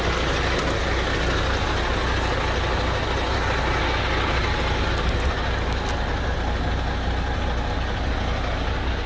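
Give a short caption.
MAN TGX 480's D26 straight-six diesel engine idling steadily.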